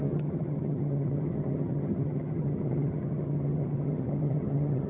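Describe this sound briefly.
Airliner cabin noise in flight: the steady low roar of the engines and rushing air heard from inside the cabin.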